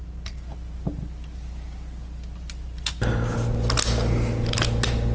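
Sharp metallic clicks from a Smith & Wesson Model 10 revolver being handled: a few faint clicks, then from about three seconds in several louder ones, the loudest about four seconds in and a quick cluster a second later.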